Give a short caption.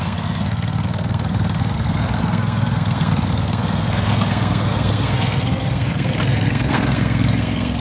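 Lawn tractor engines running hard as the off-road mower climbs a muddy slope.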